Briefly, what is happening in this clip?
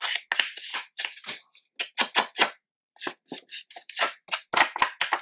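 An ink pad rubbed along the edges of a paper mat.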